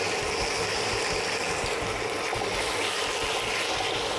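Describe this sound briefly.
Thin slices of raw chicken breast sizzling in hot olive oil in a wok: a steady frying hiss with a few faint crackles.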